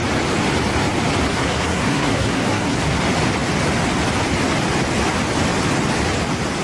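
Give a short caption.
Iguazu Falls pouring.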